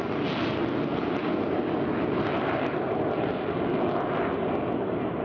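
A USAF F-15E Strike Eagle's twin turbofan jet engines passing low along a valley: a loud, steady jet rumble whose higher hiss slowly fades as the aircraft draws away.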